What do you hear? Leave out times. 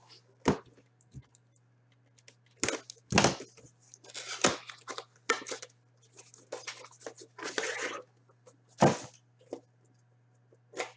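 Hands tearing open a box of The Cup hockey cards and handling its paper inserts and cards.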